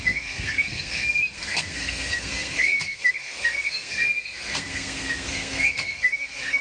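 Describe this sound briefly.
Vertical honing machine spinning a hone in an engine block's cylinder bore: the abrasive stones squeal against the bore wall in a wavering high whistle, over the low running noise of the machine, with scattered clicks.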